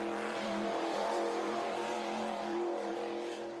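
Monster truck engine running loud with a steady, held note and a rushing noise over it.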